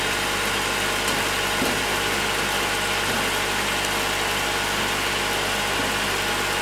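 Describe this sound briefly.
Massey Ferguson 1020 compact tractor's diesel engine running steadily at a constant speed while hitched to a firewood processor.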